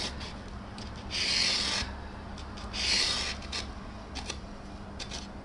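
Pencil scratching rough marks along the edge of a paper template onto a polyurethane foam block: three longer scratchy strokes in the first three and a half seconds, then a few short light ticks.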